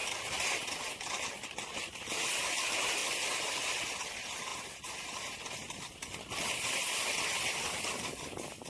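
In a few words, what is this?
skis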